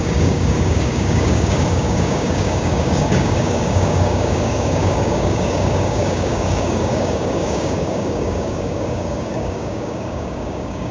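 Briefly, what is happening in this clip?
Container freight train's wagons rolling past on the rails.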